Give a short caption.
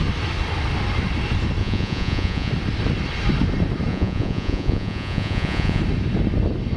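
Union Pacific mixed freight train passing at a distance: a steady rumble of diesel locomotive engines and rolling cars.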